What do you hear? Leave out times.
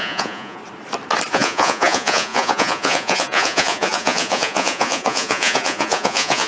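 A tarot deck being shuffled by hand.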